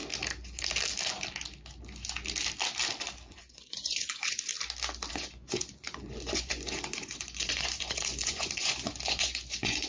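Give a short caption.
Plastic wrapper of a caramel stick candy crinkling and tearing as it is unwrapped and handled, in irregular crackles.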